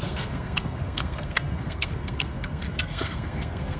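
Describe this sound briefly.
Close-up eating sounds: irregular small clicks and smacks of chewing and of cooked cowfish being picked apart by hand, with a few soft rustles, over a steady low rumble.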